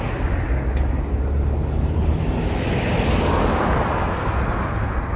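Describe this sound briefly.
Wind rumbling steadily on the microphone.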